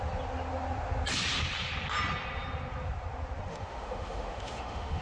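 A single AR-15 rifle shot: one sharp crack about a second in that dies away over about half a second, followed a little under a second later by a fainter second crack with a short ring.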